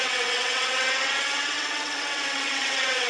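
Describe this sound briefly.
Electric DC motor of a US Tower MA40 telescoping tower running at full speed on about 18 volts, extending the tower.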